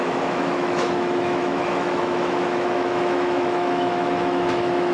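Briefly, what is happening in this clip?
Yellow JR West local electric train, sets D20 and A10, slowly pulling out of the station.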